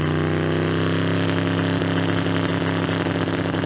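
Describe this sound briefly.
Twin-turbo Chevrolet Silverado pickup's engine revving in several quick blips.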